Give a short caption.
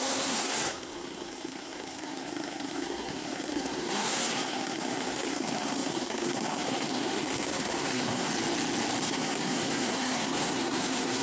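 Four Saito 62 four-stroke glow engines on a large radio-control B-17 model running hard together, their slightly different speeds making the sound beat and waver.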